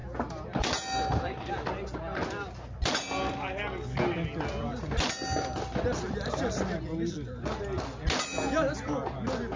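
9mm revolver fired four times at a slow, even pace, roughly two to three seconds apart. Each shot is followed by the ringing clang of a steel target being hit.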